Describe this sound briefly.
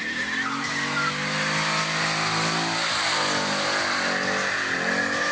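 Chevrolet Corvette's V8 held at high revs in a burnout, its rear tyres spinning and squealing steadily on the pavement.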